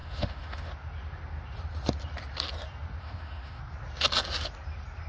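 Large kitchen knife slicing garlic cloves on a leaf: scattered short knocks of the blade through the clove onto the leaf, the loudest a quick pair about four and a half seconds in, over a steady low rumble.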